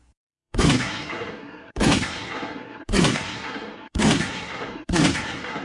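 Five 9mm pistol shots from a 3-inch-barrel Sig Sauer P938 firing subsonic 147-grain Winchester Ranger T hollowpoints, spaced about a second apart. Each shot's echo dies away and is cut short by the next.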